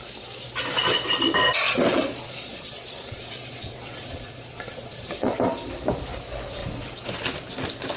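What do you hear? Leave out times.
A spoon stirring brownie batter in a bowl, scraping and tapping against the sides, with several sharper clatters of dishes and utensils.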